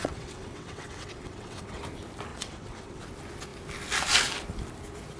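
Beef rib membrane being peeled off with a paper towel: faint handling noises and a short papery rustle and tear about three and a half seconds in.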